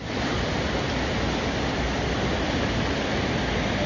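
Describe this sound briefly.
Waves breaking on a rocky shore: a steady rush of surf.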